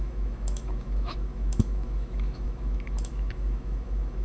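A few computer mouse clicks, some in quick pairs, over a faint steady low hum.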